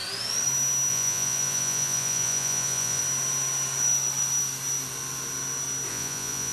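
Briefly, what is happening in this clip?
Haas VF-4 vertical machining center's spindle spinning up.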